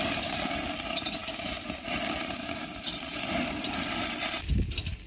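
Pork belly sizzling and crackling over a charcoal fire on a kettle grill. The sound stops abruptly near the end and is followed by a brief low thump.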